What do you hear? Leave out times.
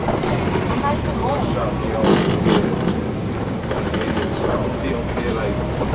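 Cummins ISL9 diesel of a NABI 40-SFW transit bus heard from inside the passenger cabin, a steady low drone as the bus drives.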